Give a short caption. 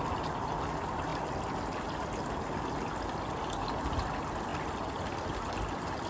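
Steady rushing background noise, like running or trickling water, with a few faint clicks and a soft thump from hand-tool work on a kids' bike brake.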